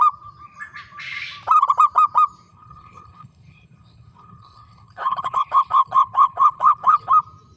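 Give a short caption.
Zebra dove (perkutut) singing.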